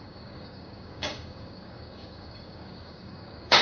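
Two short, sharp clicks of 3D-printed plastic body panels being pressed shut on a model car, a fainter one about a second in and a louder one near the end.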